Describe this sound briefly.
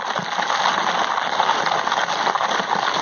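Heavily loaded plastic trash can being dragged and walked across rough asphalt, its bottom rim scraping and grinding in a continuous gritty crackle that starts abruptly at the outset.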